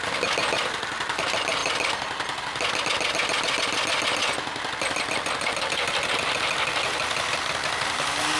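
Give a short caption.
A small engine-driven power tool running with a fast clattering rattle.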